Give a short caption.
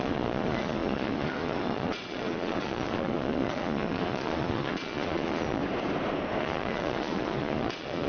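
Vegetable sorting line running: a loud, steady mechanical clatter from its conveyors and electric motors.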